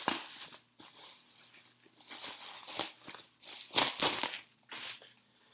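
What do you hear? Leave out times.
Package wrapping being torn open and crinkled by hand: an irregular run of sharp tearing and crunching noises in clusters, with brief pauses, and a few loud rips.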